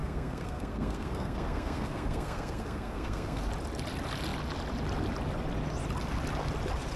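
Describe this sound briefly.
Steady low hum of a distant boat engine over the wash of water against shore rocks, with light wind on the microphone.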